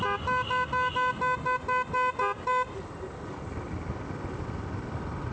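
A vehicle horn beeping rapidly, about four short beeps a second for roughly three seconds, then stopping. Underneath it runs the steady engine and wind noise of a motorcycle being ridden.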